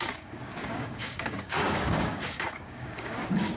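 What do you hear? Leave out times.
Semi-automatic carton box gluing machine running while corrugated cardboard blanks are fed through by hand, with irregular knocks, thuds and slaps of board.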